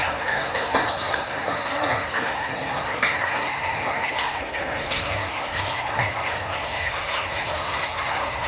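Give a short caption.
Water pouring from a pipe into a round fish-holding tub: a steady splashing hiss with a faint low hum underneath.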